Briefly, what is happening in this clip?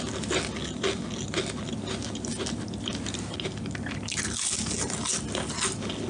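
Flaky pastry tart shell crunching sharply as it is bitten several times, with steady chewing in between, close to the microphone.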